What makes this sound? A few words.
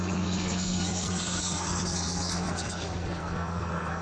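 drone, insects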